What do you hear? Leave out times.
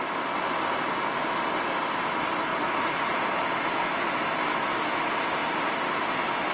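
Handheld gas torch burning with a steady hiss as its flame heats a steel-vise-held eccentric strap for silver soldering.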